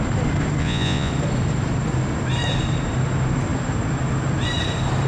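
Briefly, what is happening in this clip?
Baby monkey crying.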